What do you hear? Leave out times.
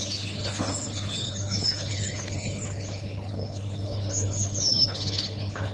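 Small songbirds singing in several bursts of quick, high, falling chirps, with pauses between phrases. A steady low hum lies underneath.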